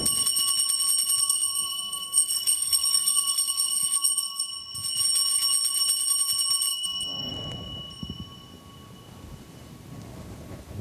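Altar bells rung at the elevation of the chalice during the consecration: two long shaken peals of bright ringing, the second stopping about seven seconds in, with the ring fading away after it.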